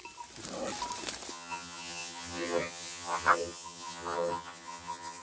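A flock of sheep bleating a few times, faint and spread out, with a thin high ting repeating several times a second.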